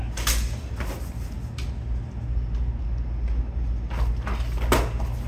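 Steel swords clashing in sparring: a few sharp, separate clacks, one with a short ring, the loudest about four and a half seconds in, over a steady low hum.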